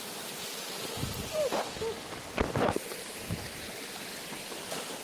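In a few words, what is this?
waterfall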